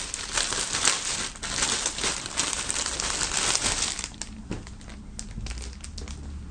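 A thin clear plastic bag crinkling as a folded jersey is pulled out of it and the bag is handled. The crinkling is dense for the first four seconds or so, then dies down to a few faint rustles.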